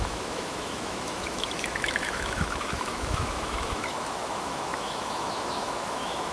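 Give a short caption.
Kvass trickling through a cloth over a glass jar's mouth into a wooden kuksa cup, a splashing pour that falls in pitch as it goes.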